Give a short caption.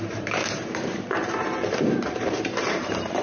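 A cardboard delivery parcel being handled and turned over on a wooden table: irregular taps, scrapes and rustles of cardboard.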